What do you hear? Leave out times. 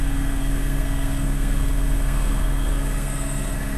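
Helicopter cabin noise in cruise flight: a loud, steady drone of rotor and engine, with thin steady high whining tones from the turbine over it.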